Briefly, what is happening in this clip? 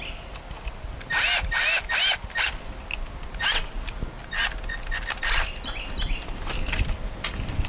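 A dog barking several times.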